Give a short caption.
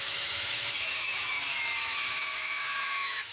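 A few clinks as a metal pipe is handled.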